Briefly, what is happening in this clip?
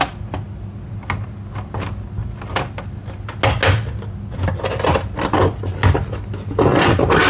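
Lampshade of a cloud-shaped ceiling lamp being handled and pressed into its frame: light ticks and taps.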